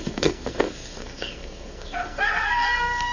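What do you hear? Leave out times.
Highland and Angus cattle munching and tearing at hay.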